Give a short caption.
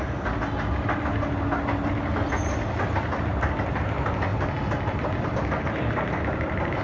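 Metro station escalator running: a steady mechanical hum and rumble with light, rapid clicking.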